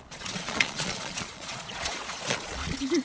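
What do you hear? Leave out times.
Water splashing and sloshing as a small dog paddles, with scattered sharp splashes.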